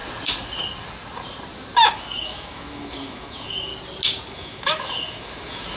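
Clicks from the PWM speed-controller knob on a 12 V DC-converted stand fan as it is turned: two sharp clicks about four seconds apart, with a softer tick after each.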